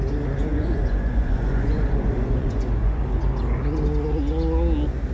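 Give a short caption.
A puppy growling low and wavering while it eats from a shared bowl, guarding its food.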